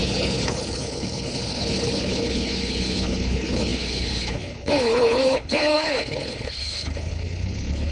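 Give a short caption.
An engine runs steadily at an even pitch.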